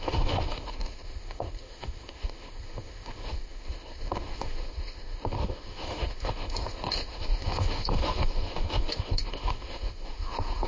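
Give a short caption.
Mountain bike riding over a dirt trail: frequent irregular clicks and knocks from the bike jolting over bumps, over a low rumble of tyres on the ground.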